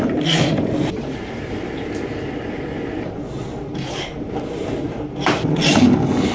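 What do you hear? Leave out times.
Cricut Maker 3 cutting machine running as its rotary blade cuts fabric.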